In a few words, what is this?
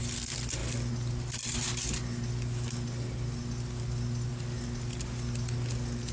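small objects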